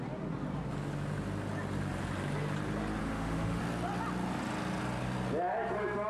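A vehicle engine running steadily at low revs, with people's voices in the background. Near the end the sound changes suddenly to loud, wavering voices.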